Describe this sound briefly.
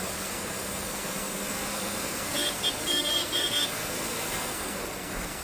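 Diesel bus engine heard from inside the cab, pulling through the gears so that its note rises again and again, over steady road rumble.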